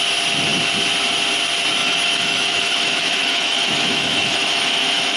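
Cockpit noise of a Gulfstream G-IV accelerating down the runway at takeoff power: a steady hiss with a faint whine from its turbofan engines.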